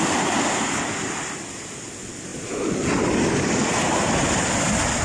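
Small waves washing up a sandy beach and drawing back: the wash fades about one and a half seconds in and swells again with the next wave.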